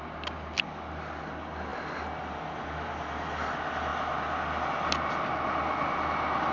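Two BB 75300 diesel locomotives approaching slowly at the head of a train, their engine and running noise growing steadily louder. A few brief sharp clicks come near the start and again about five seconds in.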